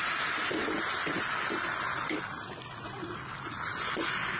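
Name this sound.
batter sizzling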